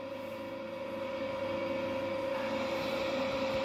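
A single steady drone note, held without a break and slowly growing louder, over a faint hiss: the drone that sets the pitch before the singing begins.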